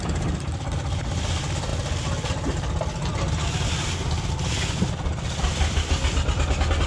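A boat engine running steadily, a constant low rumble, with plastic bags and ice rustling as fish are handled in a cooler.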